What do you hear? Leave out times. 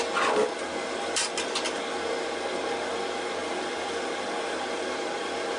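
Kitchen extractor hood fan running steadily. Over it come scattered clinks and knocks of tableware, a plate, a glass, cutlery and a jar, being set down on a wooden table.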